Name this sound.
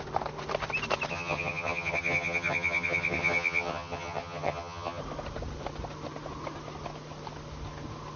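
horse hooves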